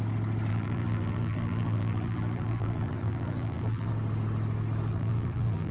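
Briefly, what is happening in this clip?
Chrysler Marine 318 V8 inboard engine of a wooden speed boat running at wide open throttle, a steady drone with water rushing past the hull.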